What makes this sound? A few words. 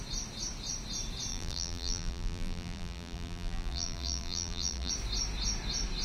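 bird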